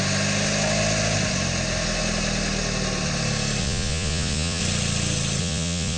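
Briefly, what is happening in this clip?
A 2.0-litre DOHC 16-valve four-cylinder car engine idling on ordinary motor oil, heard from inside the engine bay with the hood shut.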